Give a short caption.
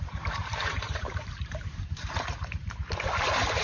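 Shallow river water sloshing and splashing as a person wades through it and lowers woven basket traps into the water.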